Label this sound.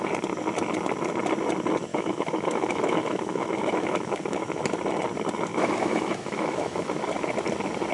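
boat engine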